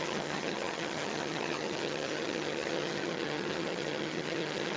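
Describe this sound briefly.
Coal hopper cars of a long freight train rolling past, steel wheels running steadily on the rails with a continuous clatter and a steady ringing tone in the noise.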